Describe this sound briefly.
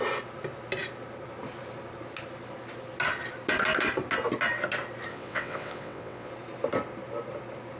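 Stainless steel mixing bowls knocking and clinking against each other as shredded chicken is tipped from one into a stand mixer's bowl and scraped out by hand.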